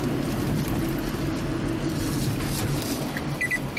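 Steady low rumble of a car heard from inside the cabin while driving.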